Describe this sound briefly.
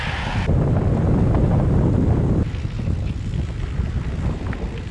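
Wind rumbling on a bicycle-mounted camera's microphone while riding on a paved path, a steady low noise.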